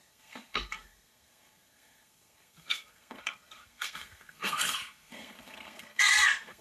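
A toddler's harsh, shrill vocal squeals and grunts, the loudest a rasping squeal about five and a half seconds in, with a soft knock about half a second in.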